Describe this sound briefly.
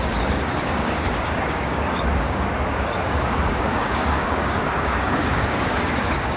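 Small birds chirping on and off in short high calls, over a faint steady outdoor hiss with a low rumble.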